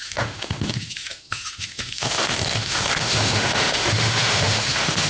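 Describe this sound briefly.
Hands crushing and squeezing soft, wet cornstarch chalk dipped in blue iron-oxide paste in a basin of water: wet crumbling, crackling and dripping.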